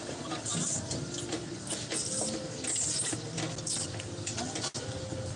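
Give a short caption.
Light scratching and small metallic clicks from hands working at the rear drum brake of a Toyota HiAce van. The clicks come irregularly.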